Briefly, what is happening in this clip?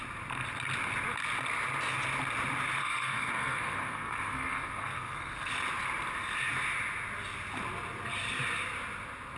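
Ice hockey skates scraping and carving the ice in swelling, fading strokes, with a few sharp hits of puck and stick on a goaltender's gear.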